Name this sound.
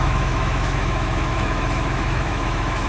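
SUV engine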